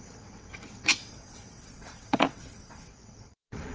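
Metal tools and small engine parts clinking and knocking as they are handled: one sharp, ringing clink about a second in, then a couple of duller knocks a little after two seconds. The sound cuts out briefly near the end.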